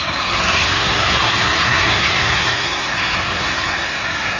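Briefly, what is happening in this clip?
Sonalika DI 50 RX tractor's diesel engine running steadily as it works through a flooded paddy field.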